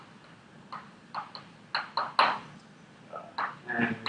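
Chalk writing on a blackboard: an irregular run of faint, short taps and scratches as the chalk strikes and drags across the board.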